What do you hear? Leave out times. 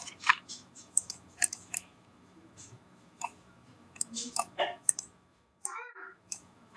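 Computer mouse clicking: sharp single clicks at an irregular pace, some in quick pairs.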